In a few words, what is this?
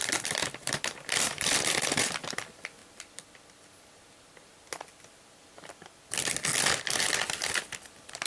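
plastic bag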